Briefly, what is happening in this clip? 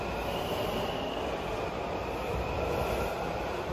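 Washington Metro subway train pulling out of an underground station: a continuous rumble of wheels on rail, with a motor whine that rises in pitch as it gathers speed.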